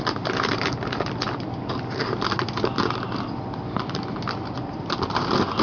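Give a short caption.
Plastic packaging bags crinkling and rustling with scattered light clicks as hands handle bagged drone frame parts.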